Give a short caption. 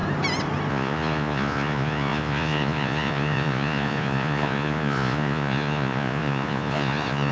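A large flock of birds calling in a dense, continuous chatter, with sharper single calls and chirps standing out now and then.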